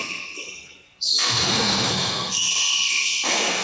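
Badminton rackets striking a shuttlecock during a rally: two sharp hits, about a second in and near the end, each trailing off in a long echo. The second hit is a jump smash.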